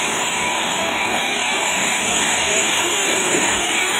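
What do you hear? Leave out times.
Steady aircraft turbine noise.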